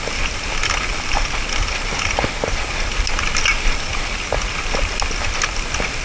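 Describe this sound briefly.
Mountain bike riding over a bumpy dirt trail: a low rumble with many irregular clicks, knocks and rattles as the bike jolts over the ground.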